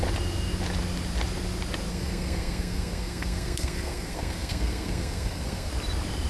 “Sunsetsound 2020, Levice” a soundwalk in four movements: September 5th & December 21st 2020. SCROLL DOWN FOR MORE INFOS - “Sunsetsound 2020, Levice” a soundwalk in four movements: second movement